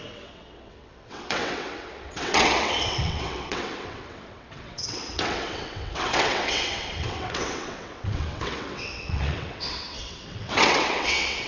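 Squash rally: the ball is struck by rackets and smacks off the walls roughly once a second, each hit echoing briefly. Short high squeaks from the players' court shoes on the wooden floor come between the shots.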